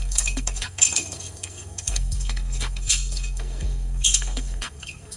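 Light, scattered metal clicks and taps as a mounting screw is started by hand and an aluminium lifter bracket is held against a motorcycle swingarm.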